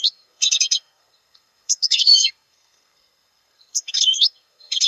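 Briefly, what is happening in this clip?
Wild European goldfinch singing: a steady run of short, high twittering phrases separated by brief pauses.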